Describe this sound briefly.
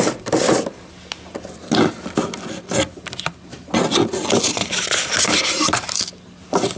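Paper documents and a cardboard box being handled: irregular rustling, sliding and sharp little taps of paper and card.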